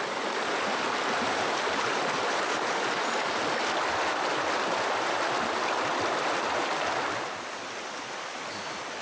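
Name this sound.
rain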